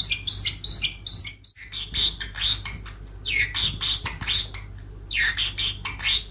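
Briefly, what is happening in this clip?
Young Pacific parrotlet chirping in rapid runs of short, high chirps.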